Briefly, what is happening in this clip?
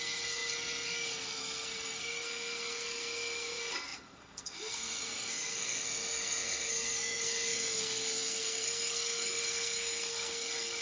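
PT1010RS pan-tilt head's 12 V motor drive whining steadily as the head pans and tilts.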